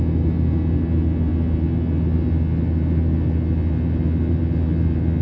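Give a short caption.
Airliner cabin noise: a loud, steady low rumble of engines and airflow heard from inside the passenger cabin, with a faint even hum over it and no change throughout.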